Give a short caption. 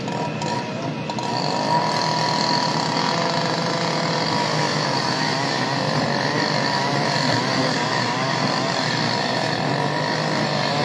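A steady engine running.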